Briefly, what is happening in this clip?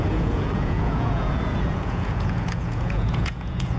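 Outdoor field-side ambience: distant voices of young players over a steady low rumble.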